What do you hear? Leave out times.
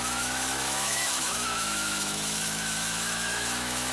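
MZ motorcycle engine pulling away and accelerating through the gears.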